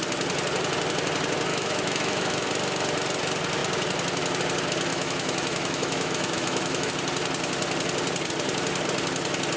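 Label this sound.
lawnmower engine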